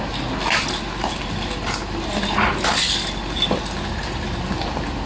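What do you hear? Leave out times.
Crinkling and rustling of plastic wrapping being pulled at on a toy drum set.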